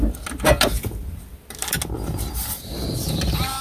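Plastic wiring-harness connectors and loose wires clicking and rustling as they are handled behind a car stereo head unit. A steady tone of several pitches starts near the end.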